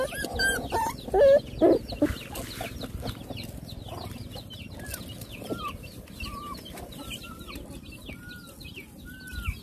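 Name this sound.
animal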